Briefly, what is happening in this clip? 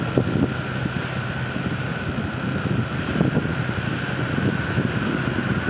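A car driving slowly, heard from inside the cabin: a steady low engine hum under tyre and road noise, with a faint steady high whine running through it.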